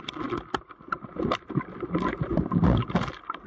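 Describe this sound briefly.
Muffled swirling and gurgling of seawater around a camera held underwater on a selfie stick while snorkeling, rising and falling in surges with many irregular small knocks.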